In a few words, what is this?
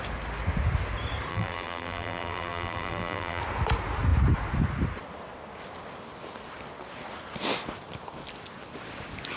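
axe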